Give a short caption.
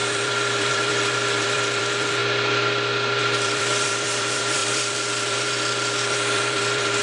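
A small lathe running steadily with a constant hum and whine, while sandpaper held by hand rubs against a small wooden wheel spinning on it, sanding it smooth.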